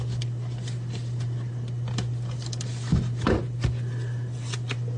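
Hands working small paper pieces and a plastic tape-runner adhesive on a craft mat: light clicks and rustles, then two sharp knocks about three seconds in, the second the loudest. A steady low hum runs underneath.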